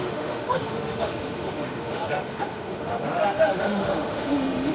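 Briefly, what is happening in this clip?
Steady hall background noise.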